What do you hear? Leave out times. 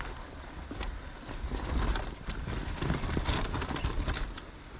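Mountain bike riding down a rooty, bumpy dirt trail: tyres rolling over dirt and roots, with frequent irregular rattles and knocks from the bike as it hits the bumps, over a steady low rumble.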